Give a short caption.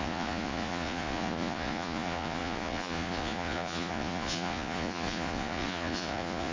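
Sawmill machinery running.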